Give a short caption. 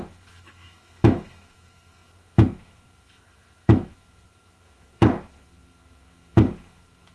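A hatchet struck against a rock, over and over, to throw sparks for a fire.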